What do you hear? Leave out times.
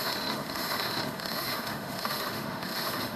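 Milling machine spinning a high-mass balanced fly-cutter as it takes a finishing cut across the face of a metal block, a steady machine whine with an even, fast pulsing from the single cutting tool's interrupted cut.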